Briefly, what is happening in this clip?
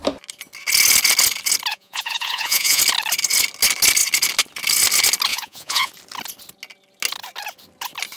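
Hand hacksaw sawing through thin perforated steel cable tray on a workbench.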